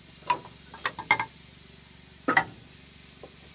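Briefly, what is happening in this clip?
Split wooden blocks being handled and loaded into the firebox of a steam locomotive being fired up.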